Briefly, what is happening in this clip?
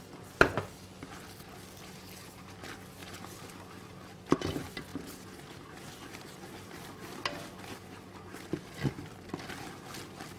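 Wooden spoon stirring caramel in a large stainless steel pot, scraping and knocking against the metal, with a few louder knocks.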